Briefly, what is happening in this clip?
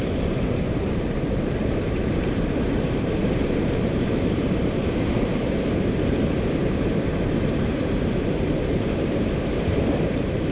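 Steady low rumble of wind on the microphone over the wash of shallow surf.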